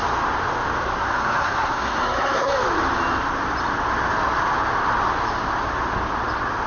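A 250-size FPV racing quadcopter on tri-blade 5-inch props buzzing steadily in flight. About two and a half seconds in it gets louder as it passes close, its pitch sliding down as it goes by.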